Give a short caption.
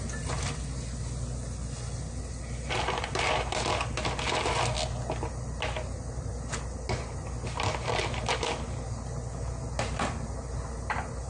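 Soybean sprouts being dropped by hand into a pot of boiling soup.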